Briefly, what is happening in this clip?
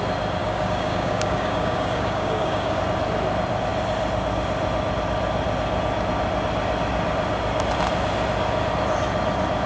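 Wrexham & Shropshire locomotive-hauled train, a Class 67 diesel with Mk3 coaches and a driving van trailer, running at the platform. It gives a steady mechanical hum with several constant whining tones.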